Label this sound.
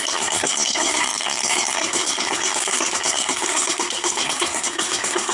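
liquid pouring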